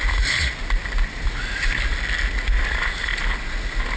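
Low steady rumble of a ski-area magic-carpet conveyor belt carrying skis uphill, with faint scuffs and knocks of skis and poles.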